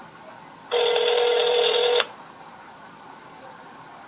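Telephone ringback tone played through a mobile phone's speaker: one steady ring of just over a second, starting about a second in, with the thin, narrow sound of a phone line.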